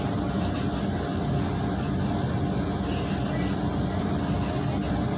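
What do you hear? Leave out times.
Steady mechanical room hum, with the faint scratch of a pencil drawing on paper.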